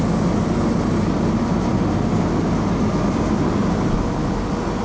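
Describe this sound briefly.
Diesel machinery of a car ferry running at the quay: a steady low engine hum.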